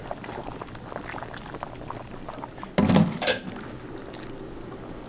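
Soup broth scooped from a simmering cauldron with a metal ladle and poured into a takeout bowl, with the loudest splash of liquid about three seconds in.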